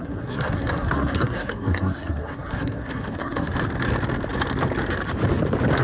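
Mountain bike rolling fast down a rough dirt trail: tyre noise over dirt and stones with a constant clatter of knocks and rattles from the bike.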